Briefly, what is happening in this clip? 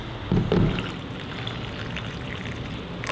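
Oolong tea poured from a teapot into two ceramic mugs in a steady trickling stream, with a few knocks.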